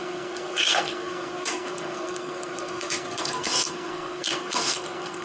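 Hand tools clicking and clinking against the valve train of a Briggs & Stratton V-twin's cylinder head as the rocker arms are worked loose, about a dozen short metallic ticks at uneven intervals, the sharpest about half a second in. A steady hum runs underneath.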